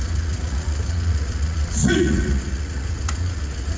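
A steady low rumble of outdoor street ambience, with one short shouted call about two seconds in.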